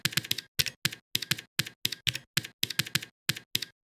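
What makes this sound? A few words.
keyboard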